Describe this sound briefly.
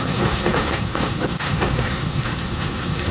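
Italian greyhound chewing a dried pig ear.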